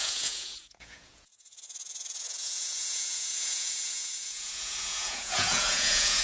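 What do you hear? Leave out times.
Rattlesnake rattling, a steady high-pitched buzz.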